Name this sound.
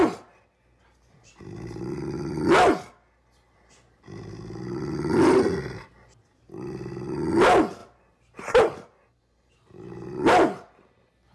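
dog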